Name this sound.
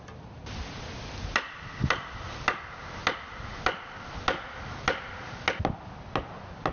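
hand saw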